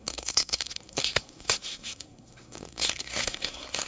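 Dry, papery yellow-onion skin crackling and tearing as it is peeled by hand, with a few sharp knocks of a chef's knife cutting through the onion onto a wooden cutting board.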